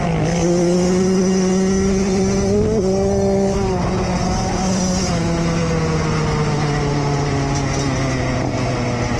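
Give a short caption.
Koshine pit bike's engine heard from the rider's seat, revving up through the gears and dropping back between shifts.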